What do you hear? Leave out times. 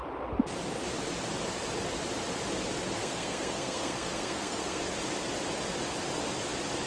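Waterfall water cascading over rock into a pool: a steady rushing hiss.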